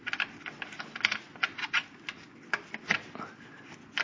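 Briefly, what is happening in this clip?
Hand ratchet wrench clicking in short, irregular runs as the thermostat housing bolts are run down and tightened.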